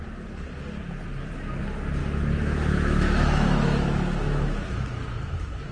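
A motor vehicle passes close by, its engine and tyre noise growing louder to a peak about halfway through and then fading away.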